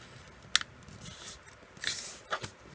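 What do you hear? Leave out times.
A square sheet of origami paper being folded by hand, turned over and pressed flat on a cutting mat: irregular crisp rustles, swishes and crackles as the creases are made and smoothed.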